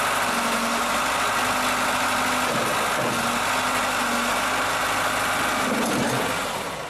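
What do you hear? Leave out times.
Case 3.9-litre four-cylinder diesel engine of a 2000 Case 580 Super L II backhoe running, its note changing pitch several times as the engine speed shifts.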